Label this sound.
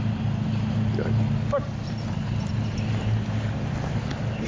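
dog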